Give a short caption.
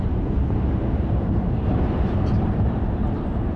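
City street ambience: a steady rumble of passing road traffic.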